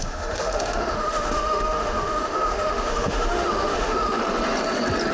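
Electric 550 motor and drivetrain of an Axial SCX10 II RC crawler whining steadily as it climbs a dirt slope, with a few sharp clicks about half a second in.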